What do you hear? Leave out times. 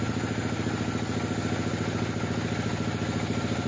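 Band sawmill running as its blade cuts lengthwise through a log: a steady machine drone with an even hiss from the cut.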